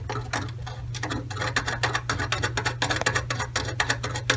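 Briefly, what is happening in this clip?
Fingers fitting a small metal mounting bracket for a tabletop connectivity unit to the underside of a table, making many small, irregular metal clicks and ticks. A steady low hum runs underneath.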